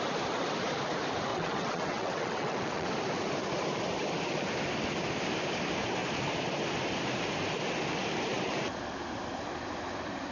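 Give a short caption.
River water rushing over stones in shallow rapids, a steady rushing noise.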